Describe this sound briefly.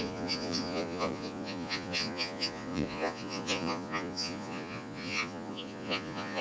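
Pressed eyeshadow being scraped and crumbled out of its palette pans with a plastic spatula: faint, irregular scratching with many small clicks.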